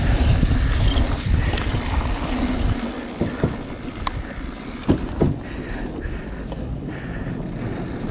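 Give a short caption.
Mountain bike descending a dirt trail, heard from a handlebar-mounted camera: wind buffeting the microphone and tyres rolling over dirt.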